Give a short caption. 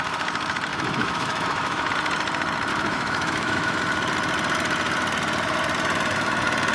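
Single-cylinder diesel engine of a two-wheel walking tractor running steadily under load, hauling a trailer of rice sacks through mud.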